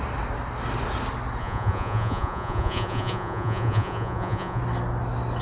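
Small scratches and clicks of gritty bonsai soil mix as a chopstick pokes it into the hollows and crevices around an elm's roots. A steady low hum runs underneath.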